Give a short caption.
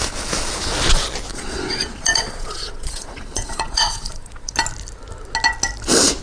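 Close-miked eating sounds: a metal fork clinking and scraping against a ceramic bowl of noodles and prawns, with chewing in between.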